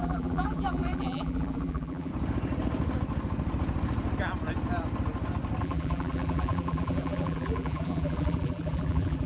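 Small single-cylinder diesel engines of farm tractors running steadily under load with a fast, even chug while carrying riders along a dirt road. About two seconds in, the sound dips briefly and changes. People's voices can be heard faintly over it.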